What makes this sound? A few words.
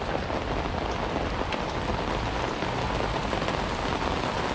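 rain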